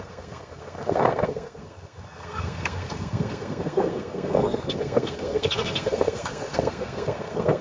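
Small dump truck running with its bed tipped up, soil sliding out of the back in an uneven rumble. A few short high beeps or squeals come in the middle.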